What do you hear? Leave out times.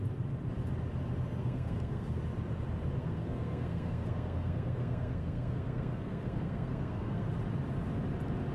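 Steady road and engine noise inside a car cruising at highway speed: tyre roar with a low, even engine hum.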